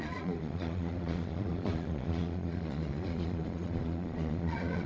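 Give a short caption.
Hastings diesel-electric multiple unit running at speed: a steady low rumble with wheels clicking over rail joints.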